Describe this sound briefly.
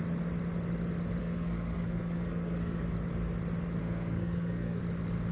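Cessna 182 Skylane's piston engine and propeller droning steadily in cruise flight, heard inside the cabin.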